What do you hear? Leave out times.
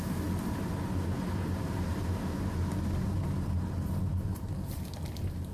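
Car driving on a road, heard from inside the cabin: a steady low engine and tyre rumble.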